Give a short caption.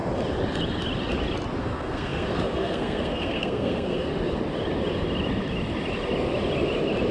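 Surf washing up over the sand around the feet, with wind buffeting the microphone: a steady rushing noise.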